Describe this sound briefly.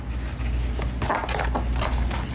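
Crinkly packaging being torn open and rustled by hand: irregular crackling and tearing, with louder bursts now and then.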